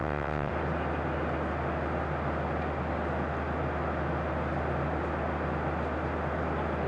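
Steady in-flight cabin noise inside a Boeing 737-800: an even rushing roar with a constant low hum beneath it.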